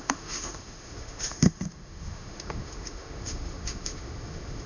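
Scattered light metallic clicks from bolts being handled and fitted on a surrey bike frame, with one sharp knock about one and a half seconds in, over a steady low rumble.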